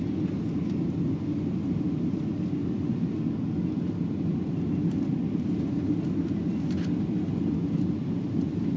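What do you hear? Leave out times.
Steady low rumble of engine and airflow noise inside the cabin of a Boeing 737-800 on landing approach with flaps extended.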